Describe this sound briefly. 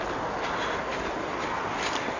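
Bare feet walking on a dirt and stone forest trail: soft, irregular footsteps over a steady faint hiss.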